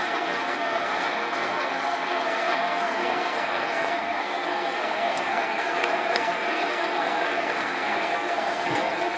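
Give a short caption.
Bench metal lathe running steadily under power feed while a boring bar takes a fine finishing cut inside a bore in a spinning metal block, with a steady whine from the lathe's drive over the cutting noise.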